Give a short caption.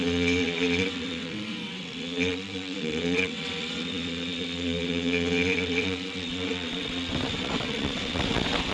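Quadcopter's electric motors and propellers whining as heard from the craft's onboard camera, the pitch rising and falling with the throttle. A rough rushing noise builds as it comes down near the ground.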